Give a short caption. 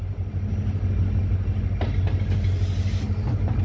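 EMD diesel-electric locomotive running under way, heard from the cab: a steady, deep engine drone with a few sharp knocks from the wheels on the rails.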